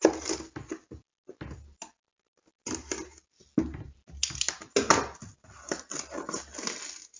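Plastic shrink-wrap being slit and torn off a sealed box of trading cards, with irregular crinkling and tearing and a short pause about one and a half seconds in.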